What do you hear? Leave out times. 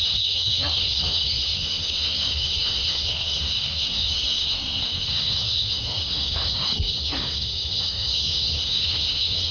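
Steady high-pitched insect chorus buzzing continuously.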